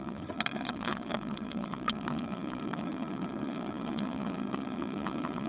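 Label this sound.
wind noise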